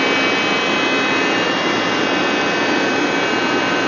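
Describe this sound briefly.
Takisawa TC-4 CNC lathe running, a steady machine hum and rush with several constant high whines over it.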